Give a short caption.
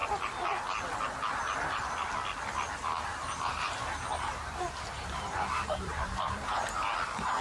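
A flock of greater flamingos calling, many short calls overlapping without pause.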